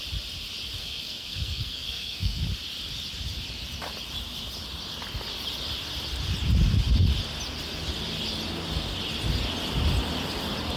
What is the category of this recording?
Soundscapes > Nature